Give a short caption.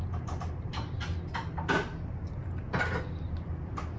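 Japanese Spitz eating from a stainless steel bowl: irregular clicks and clinks of its teeth and the food against the metal.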